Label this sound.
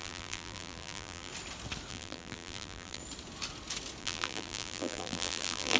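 ekel sticks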